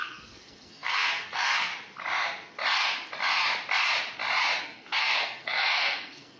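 A parrot giving a run of about nine harsh squawks, roughly two a second, while restrained by hand for a needle puncture.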